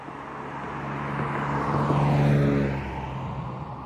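Nissan 350Z's 3.5-litre V6 engine and tyres as the car drives past. The sound grows louder to a peak about two and a half seconds in, then drops in pitch and fades as it goes by.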